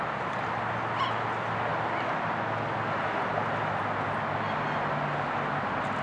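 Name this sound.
dog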